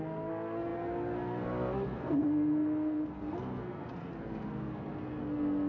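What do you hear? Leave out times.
Porsche 997 GT3 RS Mk2's flat-six engine heard from inside the cabin at full throttle.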